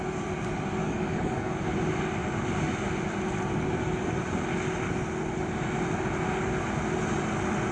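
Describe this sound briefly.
Krone Big X 1100 self-propelled forage harvester chopping maize, with a Massey Ferguson 8730 tractor and trailer running alongside. A steady engine and machine drone with a constant hum, growing slowly louder as they come closer.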